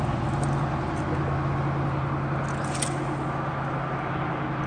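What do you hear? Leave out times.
Electric trolling motor running with a steady, even-pitched hum.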